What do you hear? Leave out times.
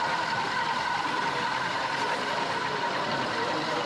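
Steady engine sound of a sound-fitted OO gauge model diesel locomotive, played through its small onboard speaker as the locomotive runs slowly.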